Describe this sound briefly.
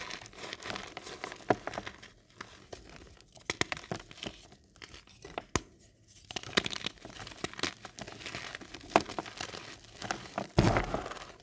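Hands squeezing and crushing crumbly reformed gym chalk, a dry crunching and crackling as the pressed chalk breaks into pieces and powder. The crunches come irregularly, with a few short pauses between handfuls.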